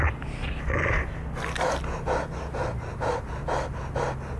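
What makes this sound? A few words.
dog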